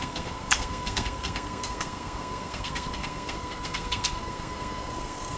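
Computer keyboard being typed on in short irregular runs of key clicks, the sharpest about half a second in. A faint steady high tone runs underneath.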